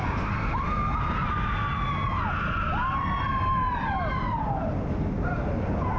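Roller coaster riders screaming in long drawn-out cries, one after another, in the dark, over the steady low rumble of the moving coaster train.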